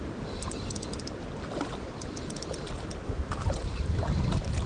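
Rushing water of a swollen river with wind buffeting the microphone, and clusters of light, quick clicks through it.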